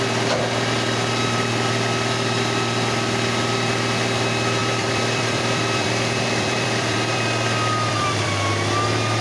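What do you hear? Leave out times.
Diesel engines running steadily.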